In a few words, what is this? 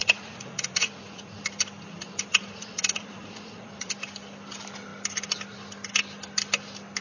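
bolts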